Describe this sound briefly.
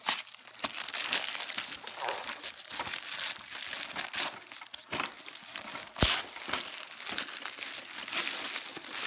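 Gift wrapping paper being torn and crumpled by hand, an irregular run of crinkling and ripping.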